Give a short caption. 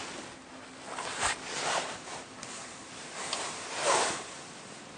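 Hands handling paper or plastic food wrapping and kitchen gear.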